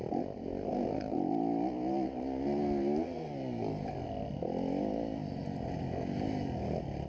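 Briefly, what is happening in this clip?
Dirt bike engine heard from the rider's chest camera, revving up and down as the bike is ridden hard.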